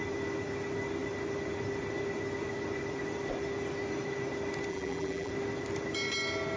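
Large metal lathe running as it turns a big steel workpiece, a steady hum with a higher steady whine. A couple of clicks and a short chime sound near the end.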